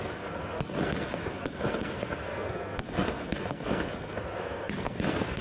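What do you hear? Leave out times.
WECO 'Far Away' compound firework (several linked cakes) firing continuously.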